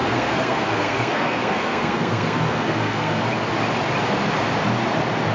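Steady rushing of a large waterfall, a continuous even roar of falling water with a faint low hum underneath.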